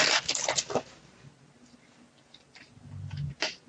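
A hockey card pack's foil wrapper crinkling as it is handled after being torn open, for about the first second. It is followed by two faint taps near the end.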